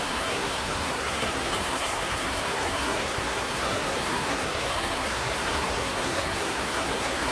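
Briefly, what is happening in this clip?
Small mountain creek rushing over rocks in a steady, even wash of water noise.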